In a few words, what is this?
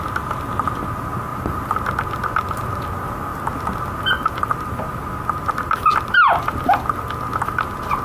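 puppy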